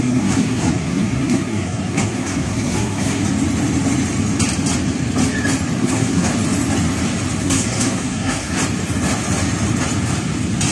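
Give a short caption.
Freight train of flat wagons rolling past close by behind an ST44 diesel locomotive, with a steady low rumble. Wheels click repeatedly over the track throughout.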